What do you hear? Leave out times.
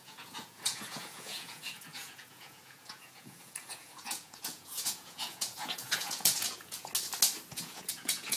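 A chihuahua and dachshunds tussling: panting, snuffling and scuffling, with many quick clicks and rustles and an occasional short whimper.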